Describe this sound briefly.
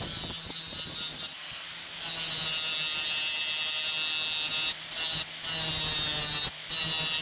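A Makita angle grinder with a cutting disc cuts into the steel of an axe head. It gives a high whine whose pitch sags and recovers as the disc bites and eases off. The sound is broken by several short pauses.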